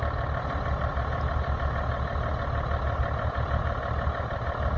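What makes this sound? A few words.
diesel engine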